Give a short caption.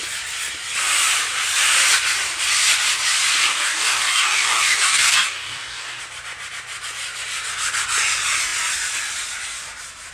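Sandpaper rubbed by hand over a cement-rendered wall.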